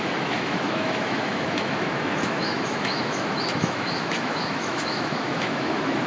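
Footsteps on paving over steady city background noise, with a run of about eight short, high rising chirps in the middle.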